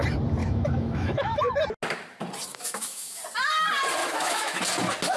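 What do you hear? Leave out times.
Steady road and engine rumble inside a moving car.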